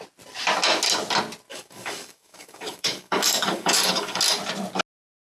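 Irregular rustling and clattering handling noise from someone working by hand inside a car's trunk, in short uneven patches.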